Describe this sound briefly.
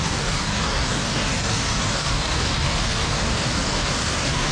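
Waterfall rushing.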